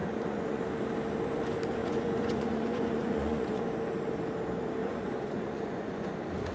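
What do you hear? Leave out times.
Road and engine noise heard from inside a moving motor vehicle's cabin: a steady rush of tyres and wind with a faint whine that rises slowly.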